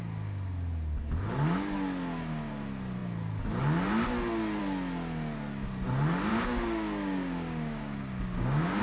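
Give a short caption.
A 2023 Toyota GR86's 2.4-litre flat-four engine accelerating hard: the engine note climbs in about five rising sweeps, each dropping off sharply at a gear change.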